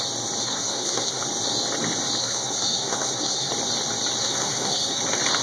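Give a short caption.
Steady high-pitched insect chorus, pulsing gently throughout, with a few faint small clicks from raccoons feeding at plates.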